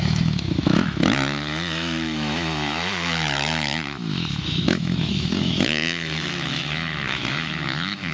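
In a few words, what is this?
dirt bike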